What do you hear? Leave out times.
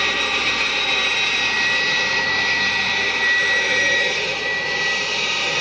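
Full-metal Kirby G4 upright vacuum cleaner with its aluminum fan running steadily as it is pushed over carpet: a steady motor drone with a high steady whine.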